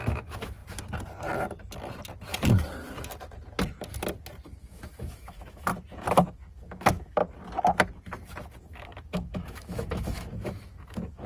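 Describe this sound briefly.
Plastic engine air intake box and its breather hoses being handled and pressed into place: irregular scraping and rubbing with scattered sharp clicks and knocks.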